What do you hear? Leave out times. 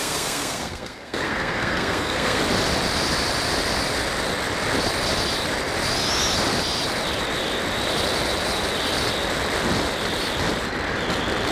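Onboard sound of a radio-controlled model airplane in flight: its motor and propeller running with a steady hum under rushing wind on the camera.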